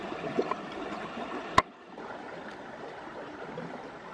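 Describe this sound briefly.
Stream water running steadily over rocks.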